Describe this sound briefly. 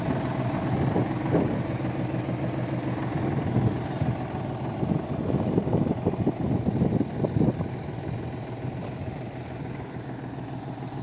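A John Deere 5042 tractor's three-cylinder diesel engine running steadily.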